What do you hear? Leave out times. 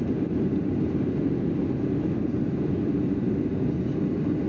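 Steady, even cabin noise inside a Boeing 737-800 in flight: the low rush of its CFM56-7B engines and of air along the fuselage, unchanging throughout.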